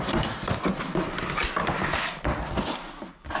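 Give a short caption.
A cardboard box being opened and unpacked on a table: the inner box scraping out of its sleeve, packaging rustling, and a run of small knocks.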